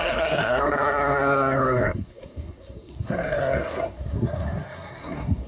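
Sheep bleating: one long, wavering bleat of about two seconds, then two shorter bleats in the second half, the last one fainter.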